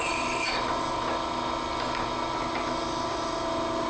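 Wood lathe running steadily with a steady motor tone while a 4.2 mm twist drill bores into a spinning steel rod, with light scraping from the cut. There is a sharp click near the end.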